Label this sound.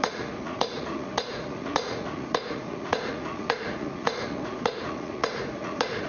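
hammer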